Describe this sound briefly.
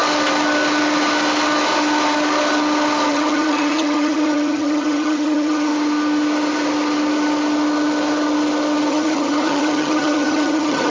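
Leitner six-seat detachable gondola's station machinery running: a loud steady hum with a strong drone and several higher whining tones.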